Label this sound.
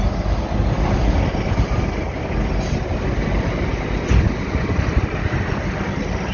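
vehicle engine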